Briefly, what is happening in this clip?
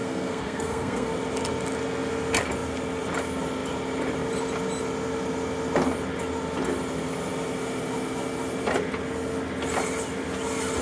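John Deere compact utility tractor's diesel engine running steadily under load with a constant hydraulic whine as the backhoe digs out a tree stump. Occasional sharp knocks and cracks come from the bucket and roots as the stump is pried loose.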